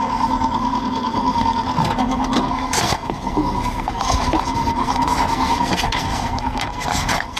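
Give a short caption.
Mercury outboard motor running steadily at low speed, with scattered clicks and knocks over it.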